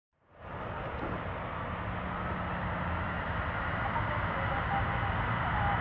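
Boeing 737-800's CFM56-7B turbofan engines running, heard from a distance as a steady rushing noise with a faint whine in it. It fades in under half a second in and slowly grows louder.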